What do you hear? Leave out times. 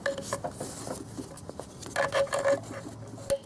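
Small clicks, taps and rubbing as a rubber coolant hose is handled and worked onto a metal thermostat housing by hand.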